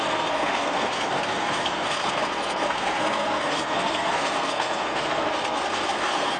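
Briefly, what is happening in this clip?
Heavy percussion drill boring into a brick wall: a loud, steady, unbroken rattle of rapid hammering and grinding of brick.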